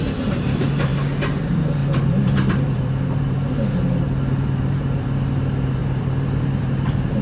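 Onboard sound of an Isuzu Erga city bus: its diesel engine runs with a steady low hum. There is a short hiss at the start and a few light rattles.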